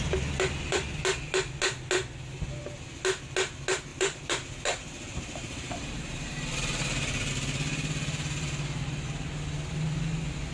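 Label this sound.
tapping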